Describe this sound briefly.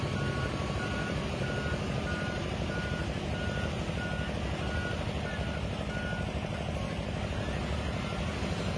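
Wheel loader's diesel engine running steadily under load as it works gravel with its bucket.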